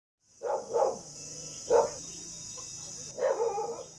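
A dog barking several times in short sharp barks, with a steady high insect chirr in the background, both starting about half a second in.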